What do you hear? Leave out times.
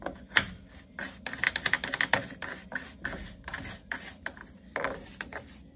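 Toothbrush scrubbing inside the plastic drain-pump filter housing of a front-loading washing machine: a rapid scratchy rasping in bouts, with a few short pauses.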